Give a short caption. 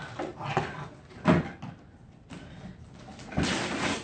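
A toddler's short, wordless voice sounds.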